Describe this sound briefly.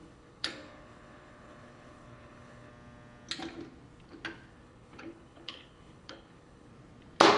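Resistance spot welder welding stainless steel sheet.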